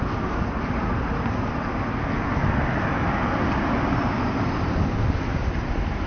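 Road traffic on a city street: a steady rush of car tyres and engines going by, swelling a little in the middle. A few low bumps of wind on the microphone near the end.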